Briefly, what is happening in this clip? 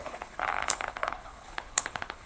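Plastic pour nozzle being pressed and screwed into the threaded spout of a fabric fuel bladder: faint, scattered plastic clicks.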